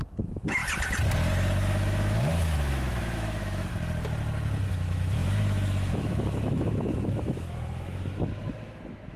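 Triumph Rocket 3 R's 2,458 cc inline three-cylinder engine starting up, catching about half a second in, then idling with two short rev blips, around two and a half and five and a half seconds in. It fades near the end.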